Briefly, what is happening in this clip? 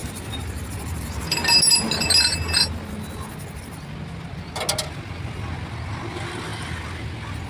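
Steel truck differential parts clinking together as they are handled.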